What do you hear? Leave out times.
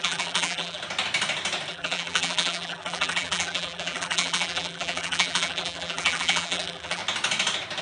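A homemade spinning magnet-engine rig, turned through a bicycle ratchet, running at a steady speed with a fast, continuous mechanical clatter of rapid clicks and rattling.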